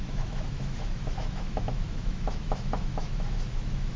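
Felt-tip marker writing on paper, a quick series of short scratchy strokes in two bursts as letters are formed, over a steady low hum.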